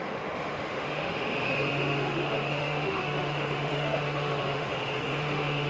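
Ford 6.0 L Power Stroke V8 turbodiesel of a 2003 F-350 running with a steady low drone, under a high turbo whistle that climbs slightly about two seconds in and then holds.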